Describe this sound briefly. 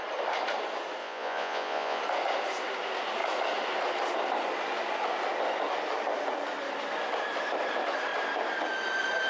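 JR 651 series seven-car electric express train pulling into the station, its wheels clacking over the rail joints in a quick rhythm.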